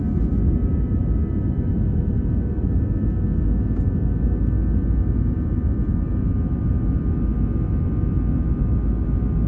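Airbus A321-200's jet engines running at takeoff power, heard from inside the economy cabin: a loud, steady rumble with a layer of steady engine tones over it.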